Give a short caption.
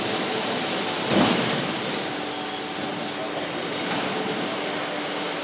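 Car assembly plant machinery noise: a steady mechanical din with faint humming tones and a few sharp metallic knocks.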